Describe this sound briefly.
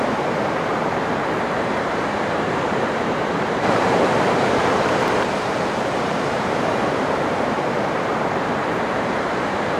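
Ocean surf washing steadily onto a beach.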